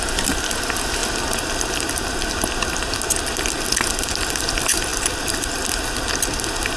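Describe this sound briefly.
An egg frying in oil in a small pan on a portable gas canister stove, sizzling steadily with frequent sharp pops and crackles.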